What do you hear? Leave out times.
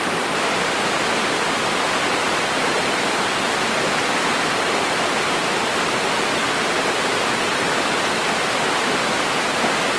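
Swift stream after rain rushing over granite boulders in small whitewater cascades: a steady, loud rush of water that does not change.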